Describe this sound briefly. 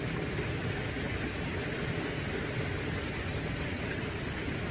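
Fast-flowing stream rushing over rocks: a steady, even rush of water that does not change.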